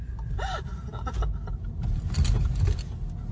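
Low, steady engine and road rumble heard inside the cabin of a moving car. A short gasp-like voice sound comes about half a second in, and a few clicks and rustles follow in the second half.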